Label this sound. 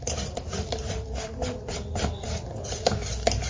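whisk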